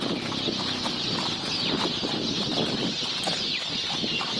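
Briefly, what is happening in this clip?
Many birds chirping over a steady high chorus.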